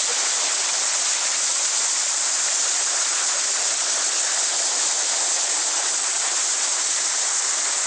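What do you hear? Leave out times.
Rushing water from a stream and waterfall: a steady, loud, bright hiss that never lets up.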